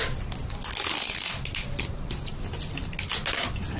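Clear plastic stretch wrap and packing tape on a cardboard parcel crinkling and crackling in irregular bursts as hands handle and turn the box.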